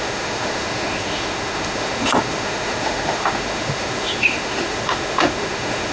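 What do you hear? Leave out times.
Scattered sharp knocks and clicks.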